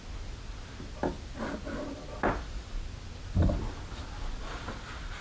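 Scattered handling noises at a wooden workbench as a kitchen knife is set down: a few light knocks, one sharp click and a dull thump.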